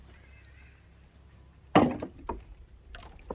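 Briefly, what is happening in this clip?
Pieces of firewood and cut logs being handled and stacked, knocking and clattering against each other in a few separate strikes.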